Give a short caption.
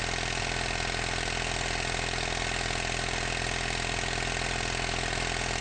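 Caterpillar D318 diesel engine of a Link-Belt Speeder LS-90 dragline running steadily on a cold start.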